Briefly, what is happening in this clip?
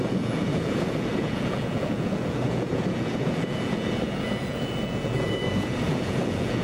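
Caledonian Sleeper coaches rolling past at speed.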